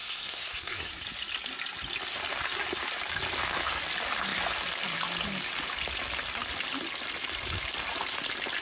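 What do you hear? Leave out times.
Whole scored silver barb fish frying in hot oil in a steel wok: a steady crackling sizzle of bubbling oil.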